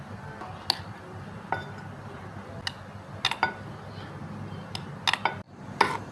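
A metal spoon clinking lightly against a steel pot and a glass baking dish while custard is spooned over bread slices: about eight short clinks at uneven intervals.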